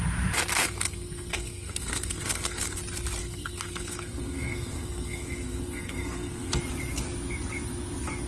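Crinkling and sharp taps of a box and packet of dry fish-fry mix being opened and poured, loudest about half a second in, then soft rustling of hands tossing fish in the dry mix in a steel bowl. Short repeated chirps sound in the background over a steady low hum.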